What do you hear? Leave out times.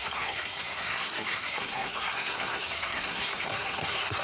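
A whole chicken deep-frying in hot oil under a glass lid: a steady, dense sizzle and crackle of the oil bubbling around it.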